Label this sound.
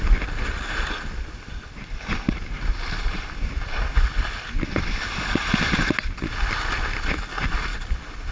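skis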